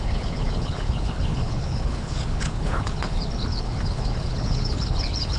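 Small birds singing in the background, a steady run of quick high chirps and trills, over a low steady hum. About halfway through, a few short paper rustles as a book page is turned.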